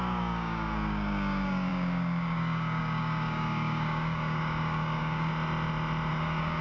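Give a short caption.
Ducati 1299 Panigale S's L-twin engine running hard on track, heard from an onboard camera with wind rush.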